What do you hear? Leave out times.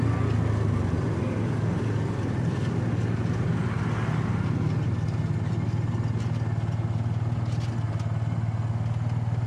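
Engine of a road vehicle running steadily while under way, with wind and road noise.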